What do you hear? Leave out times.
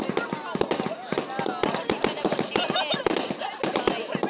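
Fireworks display: a fast, dense run of sharp bangs and crackles as a barrage of comets shoots up, with a crowd talking.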